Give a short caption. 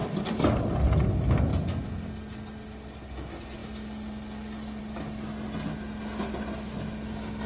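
Autocar WX front-loader garbage truck's engine running, its speed stepping up and down as the hydraulic forks lower a steel container to the ground.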